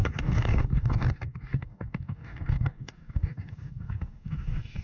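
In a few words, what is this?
handling noise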